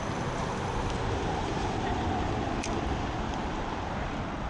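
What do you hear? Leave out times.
Steady outdoor background noise.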